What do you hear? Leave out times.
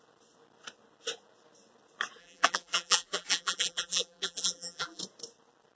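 Scissors snipping into a cardboard toilet paper roll: many short, sharp snips in quick runs.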